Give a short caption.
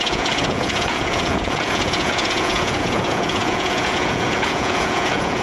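A British Rail Class 26 diesel locomotive on the move, its Sulzer six-cylinder engine running, with wheels on the rails and rushing air in one steady din.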